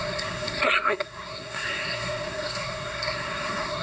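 Crickets chirping in a steady, evenly repeating pattern, with one brief loud voice about a second in.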